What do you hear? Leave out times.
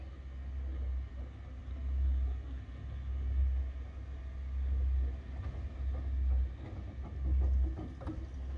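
1887 steam tram locomotive of the metre-gauge Chiemseebahn running slowly with its carriages.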